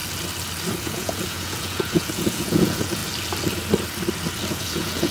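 Onions and mushrooms in oyster sauce sizzling in a frying pan, a steady hiss with many small pops.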